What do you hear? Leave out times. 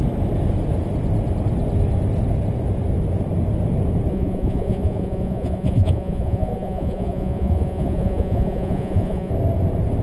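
Low, steady rumble of a car's engine and tyres as it moves slowly, heard from a camera mounted on the car.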